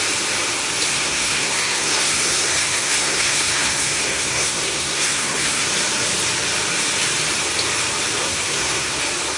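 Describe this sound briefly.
Food sizzling steadily as it is stir-fried in a hot pan.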